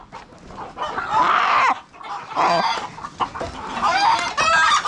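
A flock of chickens and roosters clucking and calling, with one longer, louder call about a second in and a run of short calls near the end.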